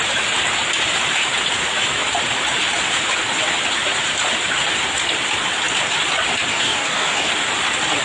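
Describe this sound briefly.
Heavy rain falling steadily on a wet concrete yard and fencing, a continuous hiss dotted with sharp splats of drops striking nearby.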